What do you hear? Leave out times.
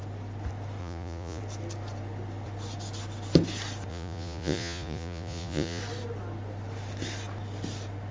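Kitchen knife cutting tomato into chunks on a wooden cutting board.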